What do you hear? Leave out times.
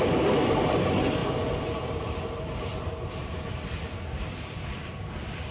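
Passenger train coaches rolling past at speed on the rails.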